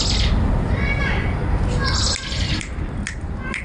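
Birds chirping in short high calls in the background, then four sharp clicks about half a second apart in the second half, over a low rumble.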